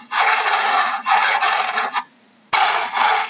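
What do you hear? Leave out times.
Leopard giving its sawing call.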